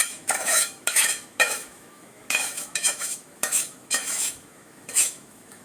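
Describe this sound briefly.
Metal spatula scraping and clinking against a metal kadhai and a steel plate as thick roasted besan in ghee is scraped out of the pan: many short, irregular scrapes and knocks.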